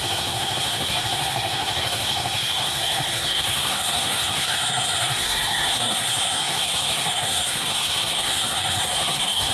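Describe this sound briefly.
Belt-driven band sawmill running steadily as the blade cuts teak planks: a constant machine hum under a high hiss of the blade in the wood.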